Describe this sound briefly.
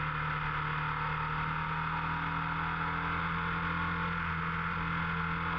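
Motorcycle engine running hard at track speed, held at a steady pitch.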